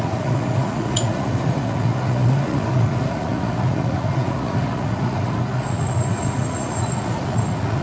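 Steady low mechanical hum over an even background hiss, with a single faint click about a second in.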